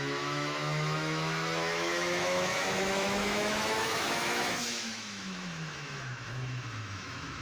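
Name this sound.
rotary engine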